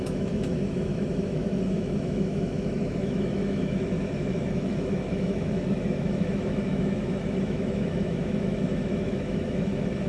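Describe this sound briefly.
Bench-mounted glassworking torch burning steadily, its flame running at a constant level throughout, with a few faint ticks.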